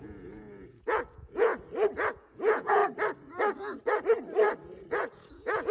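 Dog barking repeatedly, short sharp barks coming two or three a second, with a brief pause about half a second in.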